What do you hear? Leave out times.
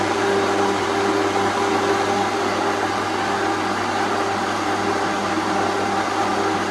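Vitamix blender motor running steadily at a low speed setting, whirring as it blends milk, chocolate syrup and ice cubes into a soft ice cream.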